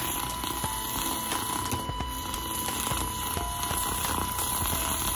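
Handheld milk frother running, its small motor whirring steadily as the spiral whisk spins and froths milk in a bowl.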